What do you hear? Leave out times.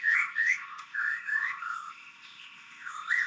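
Caged songbirds singing: loud, varied whistled phrases of quick rising and falling notes, with fainter high chirps from other birds over them and a few brief pauses.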